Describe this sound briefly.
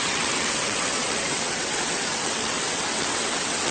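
Small waterfall cascading over rocks into a shallow pool: a steady rush of water, with sudden jumps up and down in loudness several times.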